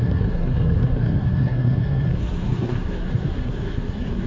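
A small boat's outboard motor running steadily at low revs, under a hiss that grows brighter about halfway through.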